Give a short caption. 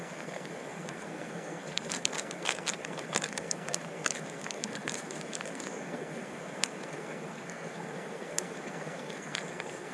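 Small wood fire in a twig stove crackling.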